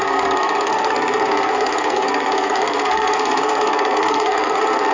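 An 8mm film projector running steadily, a continuous mechanical whir and clatter.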